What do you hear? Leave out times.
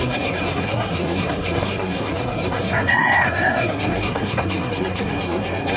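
Hand saw rasping steadily through a large block. Near the two-thirds mark there is a brief warbling chirp.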